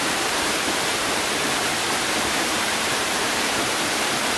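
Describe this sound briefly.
Steady rush of falling water, an even hiss that does not change, starting and stopping abruptly.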